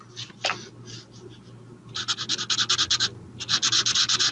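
Alcohol marker nib scratching back and forth on cardstock in quick short strokes, about ten a second, as the colour is laid in; the strokes start about one and a half seconds in and pause briefly a second later before going on.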